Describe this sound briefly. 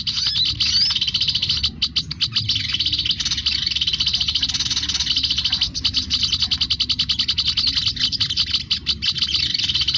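Sunbird-call lure recording played through a speaker to draw olive-backed sunbirds to a trap: a dense, rapid, high chittering that goes on almost without a break.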